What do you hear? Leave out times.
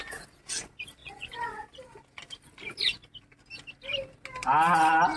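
Chickens clucking.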